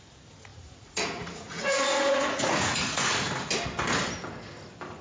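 Metal gate being pulled open: a sudden scrape about a second in, a loud squeal, then rattling and clanking metal with a few sharp knocks.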